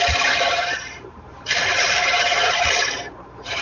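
Turning tool cutting the face of a spinning maple burl platter on a wood lathe: a hissing shaving sound in three passes, each a second or two long, with short breaks about a second in and again near three seconds.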